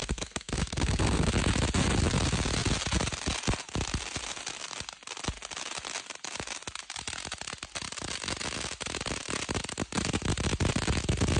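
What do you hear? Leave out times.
Ground firework fountain spraying sparks with a dense, continuous crackle of rapid small pops.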